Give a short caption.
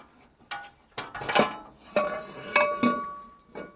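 Irregular metallic clanks and clinks, several ringing briefly, from a Bendix truck air dryer canister being handled against its steel mounting bracket.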